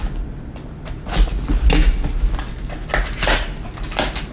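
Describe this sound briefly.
A Panini Mosaic trading-card hobby box being torn open by hand: a faint run of short cardboard rips and packaging crinkles.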